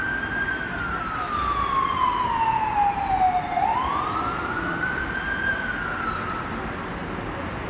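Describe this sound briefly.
Fire engine siren wailing.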